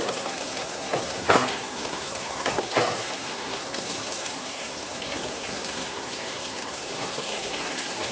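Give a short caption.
Steady rain with scattered heavier drips, over the low rolling of a slow freight train of loaded flatcars passing along the platform.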